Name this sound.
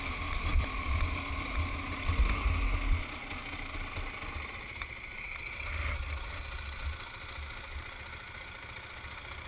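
motorcycle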